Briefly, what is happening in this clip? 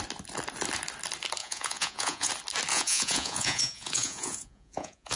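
Stiff plastic foil trading-card pack being torn open and crumpled by hand.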